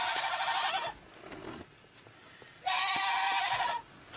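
A goat bleating twice, each call about a second long with a quavering pitch, with a short pause between them.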